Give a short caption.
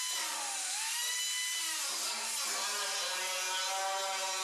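Large angle grinder running against a steel bulkhead plate: a loud, steady, high whine that starts abruptly.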